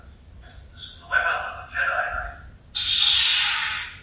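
Star Wars film voices played through the small built-in speaker of a Hallmark Death Star Storyteller tree topper, followed near the end by a burst of hissing noise lasting about a second.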